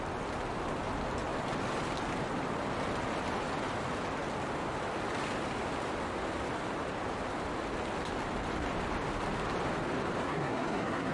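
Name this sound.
rain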